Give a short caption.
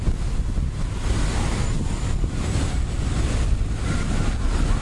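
Strong thunderstorm wind gusting through the trees and buffeting the microphone, a loud rushing noise with a deep rumble underneath.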